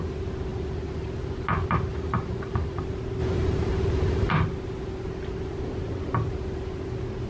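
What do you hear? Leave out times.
Light knocks and clicks of pickle slices being set down on cheese-topped bread on a plate.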